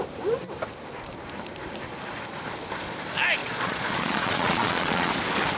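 A sled dog team and sled rushing close past on packed snow: a hiss of runners and paws that grows louder over the second half. A few short calls come in the first second, and a single sharp high cry a little past halfway is the loudest moment.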